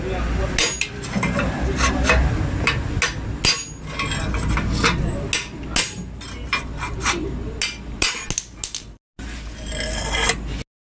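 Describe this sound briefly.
A steel rod knocking and clinking against a bicycle's headset cup inside the head tube, as the cup is being driven out of the frame.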